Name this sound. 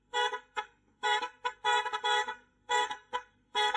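vehicle horn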